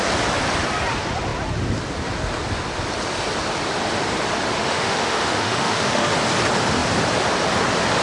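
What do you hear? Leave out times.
Ocean surf breaking and washing up a sandy beach.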